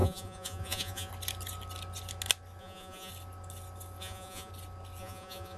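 Grosgrain ribbon being handled and pressed into a bow, with a run of small clicks and rustles ending in one sharp click about two seconds in. After that only a steady low hum is left.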